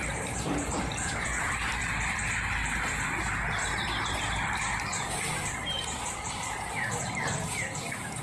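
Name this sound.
rain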